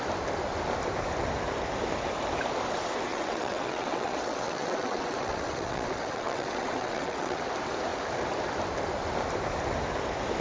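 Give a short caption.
River water rushing over and around rocks: a steady, unbroken flowing sound.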